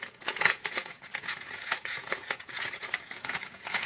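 Folded paper fortune teller handled close to the microphone: irregular paper crinkling and rustling with sharp crackles.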